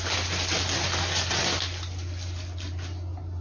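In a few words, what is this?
plastic bag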